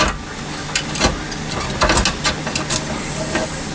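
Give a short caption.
Clicks, knocks and scraping of a C5 Corvette fuel pump module being worked out through the opening in the fuel tank.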